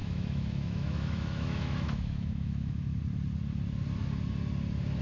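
Side-by-side UTV engine running steadily, with the revs climbing between about half a second and two seconds in.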